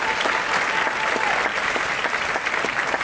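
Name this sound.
applause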